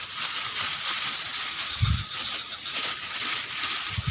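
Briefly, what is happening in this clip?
A thin plastic bag being handled, rustling and crinkling in short, irregular bursts, over a steady high-pitched background drone.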